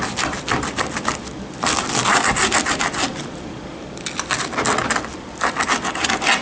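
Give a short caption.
A small kitchen knife sawing through a toasted brown-bread sandwich, the crisp crust rasping and crunching with each quick back-and-forth stroke.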